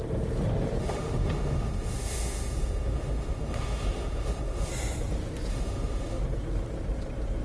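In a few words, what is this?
car engine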